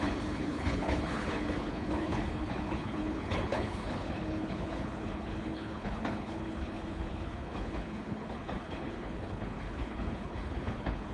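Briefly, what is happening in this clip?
Two-car 719-series electric train pulling out and accelerating past, with a motor hum rising in pitch and the wheels clicking over rail joints.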